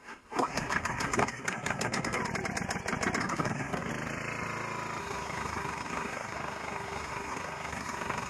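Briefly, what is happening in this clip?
Ryobi inverter generator's small engine pull-started while still warm, choke set to run.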